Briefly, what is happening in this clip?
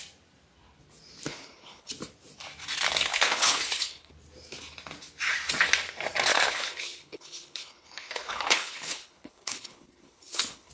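Magazine pages being turned by hand.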